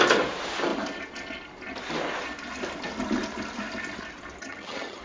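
Toilet flushing, loud at first and then fading as the water drains away.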